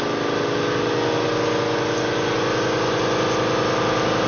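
Electric woodworking power tool running steadily: a constant motor drone with a slight upward creep in pitch.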